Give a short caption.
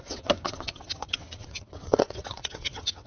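Close-miked eating sounds of beef bone marrow being eaten: a dense, irregular run of wet chewing, lip smacks and sucking clicks.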